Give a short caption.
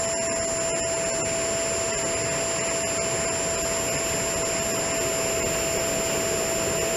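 Electric ducted fan of a small RC foam jet running at a steady whine, picked up by a camera slung under the fuselage, with heavy air rush over the microphone.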